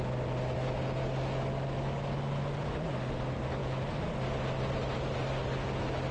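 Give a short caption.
A motorcycle engine running steadily at a low, even pitch. Fainter engines rise in pitch now and then behind it.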